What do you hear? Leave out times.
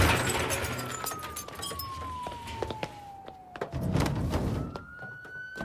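Police car siren wailing in long, slow falls and rises over a car chase.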